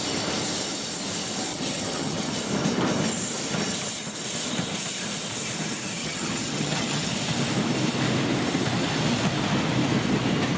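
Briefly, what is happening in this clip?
JR Freight EF66 electric locomotive hauling a container freight train as it approaches and passes, the wheels clacking over rail joints and squealing at times on the curving track. The train noise grows steadily louder as it nears.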